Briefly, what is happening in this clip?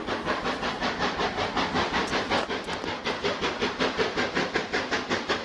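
Steam locomotive hauling a train and approaching, its chimney exhaust beating in a rapid, even rhythm that grows steadily louder as it comes closer.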